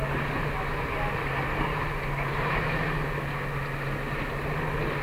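V6 outboard motor running steadily at cruising speed, holding one low pitch, with water rushing along the hull and wind. A brief knock right at the start.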